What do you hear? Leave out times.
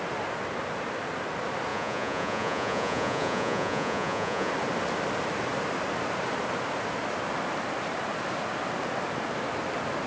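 Ocean surf breaking and washing up a sandy beach.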